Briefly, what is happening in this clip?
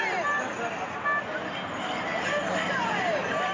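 Crowd chatter: several people talking at once.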